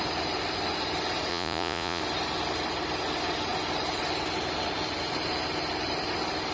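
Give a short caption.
High-pressure insulator-washing rig running steadily: a constant engine drone under the hiss of a water jet spraying porcelain substation insulators.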